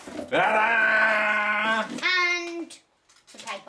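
Voices only: one long held sung note, then a short burst of higher-pitched laughter about two seconds in.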